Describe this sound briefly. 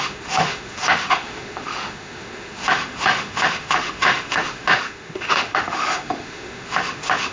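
A kitchen knife slicing onion on a plastic cutting board, each cut ending in a sharp tap of the blade on the board.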